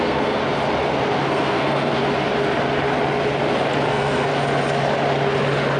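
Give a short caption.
Airbus A350-900 XWB's Rolls-Royce Trent XWB turbofan engines running at low taxi power as the airliner rolls along the taxiway.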